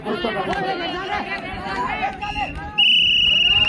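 Referee's whistle at a kabaddi match: a short blast about two and a half seconds in, then a long, loud, steady blast near the end. Crowd chatter and voices run underneath.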